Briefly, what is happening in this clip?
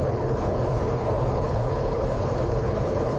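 MiG-23UB jet engine heard from inside the cockpit.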